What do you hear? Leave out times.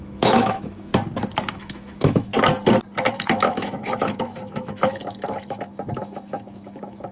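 Metal fork clinking and scraping against a boiled African snail's shell as the meat is prised out, in irregular bursts, with water dripping and splashing into a pot.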